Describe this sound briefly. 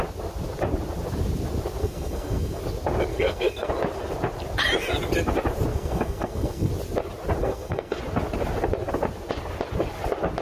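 Distant aerial fireworks going off in quick succession: a steady run of sharp pops and crackles over low rumbling booms.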